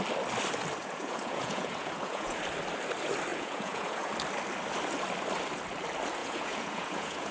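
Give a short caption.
River current rushing steadily, an even wash of flowing water close by.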